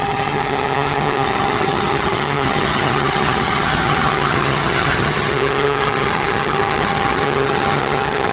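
Mitsubishi L200 pickup's engine held at high revs with a steady whine while its mud tyres spin and churn through deep mud. The sound cuts off abruptly near the end.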